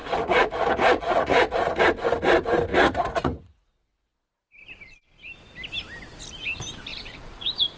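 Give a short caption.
Hand saw cutting through a wooden plank in quick, even back-and-forth strokes.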